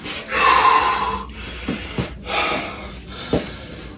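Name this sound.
breathing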